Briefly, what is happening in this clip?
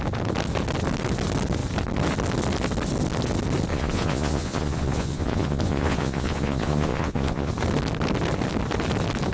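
Gale-force wind of more than 60 knots buffeting the microphone: a loud, unbroken rush of wind noise, heaviest in the low end, with constant gusty buffets.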